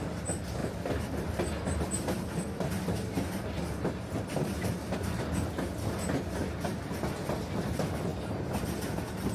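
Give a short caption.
Narrow-gauge passenger train cars rolling along the track, heard from on board: a steady low rumble with irregular clicks of the wheels running over the rail joints.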